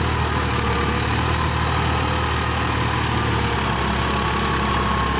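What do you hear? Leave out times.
John Deere tractor's diesel engine labouring under a heavy load as it drags a trolley stacked with sugarcane out of a field, the load heavy enough to lift the tractor's front wheels.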